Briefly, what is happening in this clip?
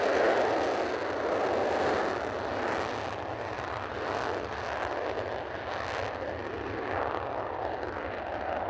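Mitsubishi F-2 fighter's F110 turbofan engine roaring as the jet rolls along the runway.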